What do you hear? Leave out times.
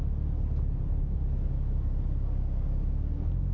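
Engine running with a steady low drone at an even speed.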